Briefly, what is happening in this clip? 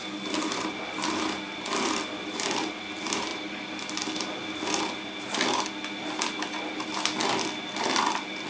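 Fingernails scratching a sisal-rope scratching post in quick, repeated rasping strokes.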